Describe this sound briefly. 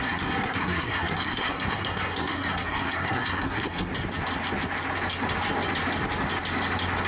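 A passenger ferry's engines and machinery running with a steady low hum while the ship manoeuvres to berth.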